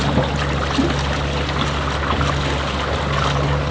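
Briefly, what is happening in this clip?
Water rushing and trickling steadily along the hull of a small sailing yacht under way.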